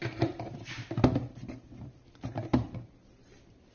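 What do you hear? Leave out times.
Irregular light knocks and taps of kitchen things being handled around a sink.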